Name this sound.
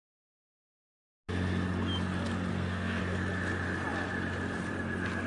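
ship engine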